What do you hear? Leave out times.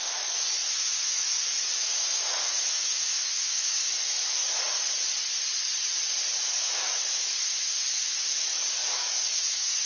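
Aerogommage blasting nozzle stripping the finish off a wooden chair: a steady, loud hiss of compressed air and abrasive.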